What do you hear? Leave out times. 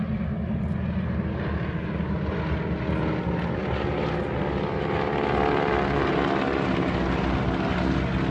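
Several radial-engine propeller planes flying overhead in formation: a steady engine drone whose pitch bends as they pass.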